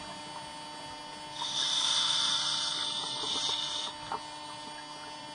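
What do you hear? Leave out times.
Scuba regulator breathing heard underwater over a steady electrical hum.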